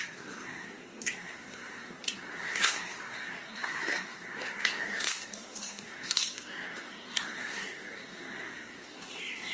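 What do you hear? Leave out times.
Close-miked eating by hand: a man chews a mouthful of rice and chicken curry, with irregular sharp wet clicks and smacks, while his fingers mix rice and curry on a plate.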